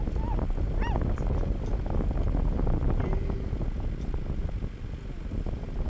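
A vehicle driving on a paved road, heard from on board: a steady low rumble of engine and tyres with small rattles, and a few short high-pitched sounds about a second in.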